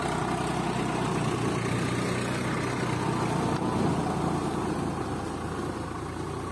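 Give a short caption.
Swaraj 744 FE tractor's three-cylinder diesel engine running steadily under load, driving a rotary tiller through flooded paddy mud.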